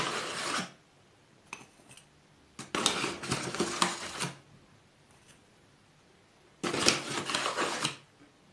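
Flour being sifted through a plastic sieve: three spells of dry, scratchy rustling, each a second or more long, with quiet between.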